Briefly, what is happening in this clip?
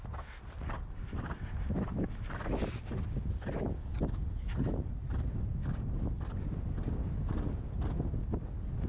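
Wind buffeting a helmet-mounted camera's microphone as a horse canters on a sand track.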